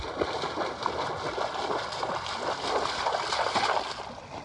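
German Shepherd splashing as it swims and wades through lake water, a continuous sloshing and gurgling that fades about four seconds in.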